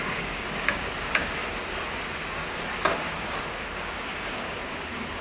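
Three light clinks of ice cubes against a glass bowl of juice, two close together and one a little later, over a steady hiss of background noise.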